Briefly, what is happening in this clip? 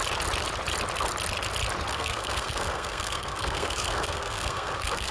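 Wind buffeting the handlebar-mounted microphone while riding, with a steady low rumble from the tyres on a ribbed concrete road.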